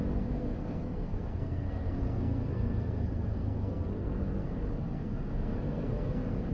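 Motorcycle engine running steadily while riding, a continuous low rumble.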